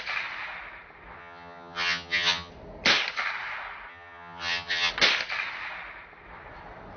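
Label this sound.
rifle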